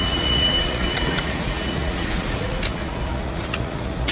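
Engine and tyre rumble heard from inside a van as it pulls away from a raised barrier onto a wet road. A steady high beep fades out about a second in, and a few sharp clicks follow.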